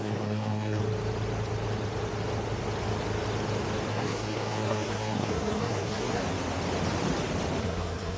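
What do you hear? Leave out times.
Sea surf washing onto a beach, a steady rushing noise.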